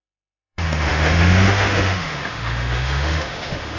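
Nissan Patrol 4x4's engine pulling under load as it crawls over a rock pile, starting abruptly under a second in; its pitch rises a little about halfway through and drops back near the end. A loud rushing hiss lies over it, strongest in the first half.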